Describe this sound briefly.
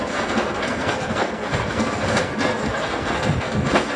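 Tram running along street track, heard from inside the driver's cab: a steady rumble and rattle of wheels on rails, with a few sharp clicks and knocks.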